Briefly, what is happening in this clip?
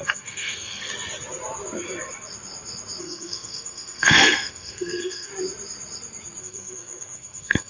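Insects chirping steadily in a high pulsing trill.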